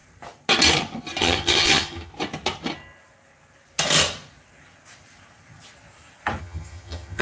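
Metal kitchenware being handled: pots, pans and utensils clattering and knocking in irregular bursts, busiest a second or two in, with a loud single knock near the end.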